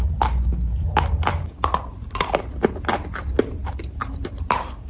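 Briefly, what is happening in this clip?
Close-up crunching and chewing of chalk chunks coated in clay paste.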